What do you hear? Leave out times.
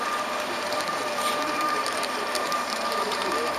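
Small electric motor of an HO-scale model train running with a steady whine, its wheels clicking faintly over the track, heard from on board the moving train.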